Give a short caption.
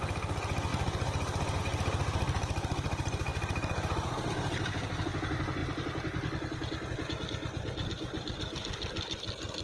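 Two-wheel power tiller's single-cylinder diesel engine running steadily under load as the rotary tiller churns dry soil, a dense fast chugging.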